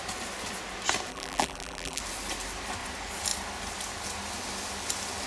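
Muffled hoofbeats of a horse trotting on a soft sand arena under a steady low rumble, with two sharp clicks about a second and a half and one and a half seconds in.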